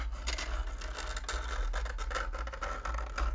Sound effects > Human sounds and actions
Fingernails on chalkboard.